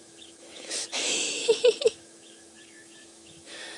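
Bush ambience: a high chirping call repeating about three times a second over a faint steady hum. About a second in comes a brief breathy rustle ending in three quick squeaky notes, the loudest sound here.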